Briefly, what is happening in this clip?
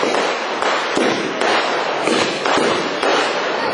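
Aerial fireworks bursting in quick succession: a continuous barrage of overlapping bangs and crackles with no break.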